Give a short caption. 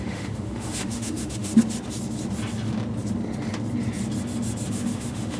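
Wadding of Nevr-Dull cotton metal polish rubbed back and forth over a ribbed engine valve cover, a steady rubbing to polish off the oxidation.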